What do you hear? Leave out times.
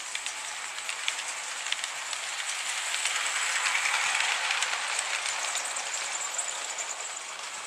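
HO-scale model trains running on the layout's track.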